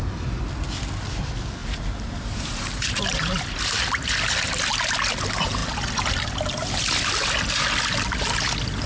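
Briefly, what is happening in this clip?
Water splashing and trickling in irregular surges over a steady low rumble.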